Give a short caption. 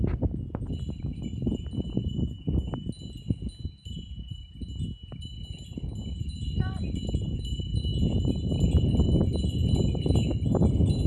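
Small bells on working bullocks' neck straps jingling steadily as the pair walks, pulling a seed drill, over a low rumbling noise that swells and dips.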